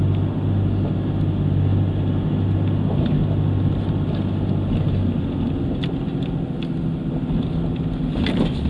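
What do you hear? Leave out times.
A 4x4's engine pulling steadily at low speed up a dirt trail, heard from inside the cab.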